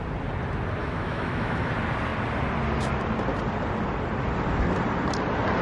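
Steady outdoor traffic noise from cars on the road, with a faint hum early on and two faint short clicks about three seconds and five and a half seconds in.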